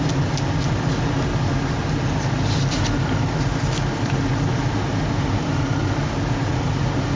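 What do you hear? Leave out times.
Steady low background hum, with faint, scattered light ticks and scratches from a small paintbrush working on a plastic action figure and a paper towel.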